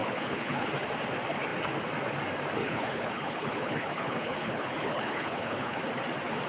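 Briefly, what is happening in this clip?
Mountain river rushing over rocks: a steady, even rush of water.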